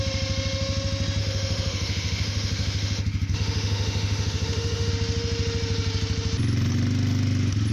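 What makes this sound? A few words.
engine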